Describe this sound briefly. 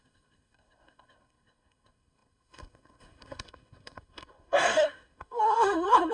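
A person's heavy, breathy gasps and pants in short bursts, with a long silence between them.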